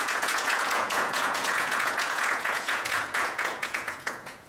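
Audience applauding, many hands clapping at once; it starts suddenly and dies away about four seconds in.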